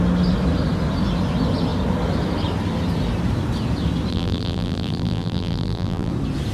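Small birds chirping and twittering over and over in the background, over a steady low outdoor noise. A couple of brief rustles come about six and a half seconds in.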